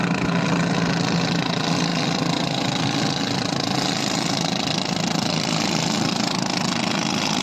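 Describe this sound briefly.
Engines of several racing dompeng boats, small single-cylinder diesels of the 24 hp class, running flat out in a loud, steady drone.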